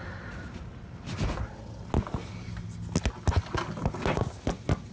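A quick series of sharp clicks and knocks, about a dozen over three seconds, from the camera being repositioned and an oil filter wrench being fitted onto the oil filter.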